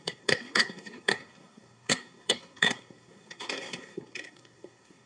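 Sharp metallic clicks and clinks, about six in the first three seconds, from steel wire rope and a take-up eye bolt being handled against a radial drive steering wheel, with a short scraping rub of the wire a little before four seconds in.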